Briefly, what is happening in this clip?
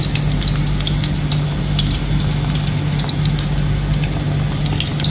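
Mutton goli kabab balls deep-frying in hot oil in a kadhai: a steady sizzle with a fine crackle of popping bubbles.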